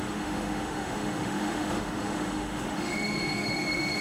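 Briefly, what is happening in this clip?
Interior running noise of an X10 electric commuter train in motion: a steady rumble with a constant low hum.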